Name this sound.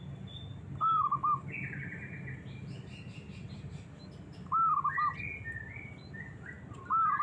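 dove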